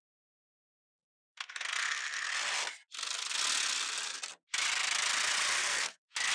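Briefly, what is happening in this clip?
Small magnetic balls being handled: strips of balls rubbed and slid against each other in short bursts, with sharp clicks as balls snap together.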